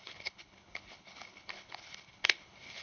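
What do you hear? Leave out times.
Fingers turning the knurled cap on the CO2 tube of a Crosman E9A .22 CO2 pistol, screwing it onto the threaded tube end: small clicks and scratchy rubbing.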